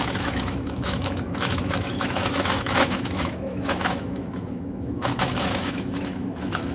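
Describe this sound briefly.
Aluminium foil crinkling and crackling in irregular bursts as marinated pomfret fish are turned over by hand on a foil-lined grill tray.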